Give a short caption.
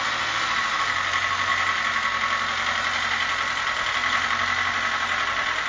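Satoh Beaver S370 compact tractor running steadily while it works snow, with a steady high whine over the engine.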